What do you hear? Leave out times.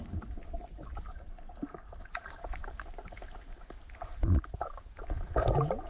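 Muffled underwater sound of a swimmer moving through water: gurgling and sloshing with irregular low knocks and bumps against the camera, under a steady hum.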